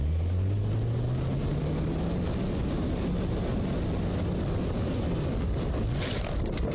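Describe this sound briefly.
Motorcycle engine running under way with heavy wind rush over the helmet-mounted microphone.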